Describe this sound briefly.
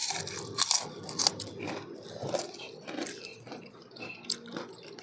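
People eating close to the microphone: chewing and crunching food, with spoons clicking and scraping against plates.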